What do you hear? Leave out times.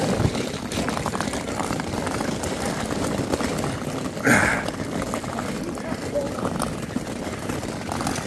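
Wheeled suitcase rolling over paving, a steady rattling roll, with footsteps.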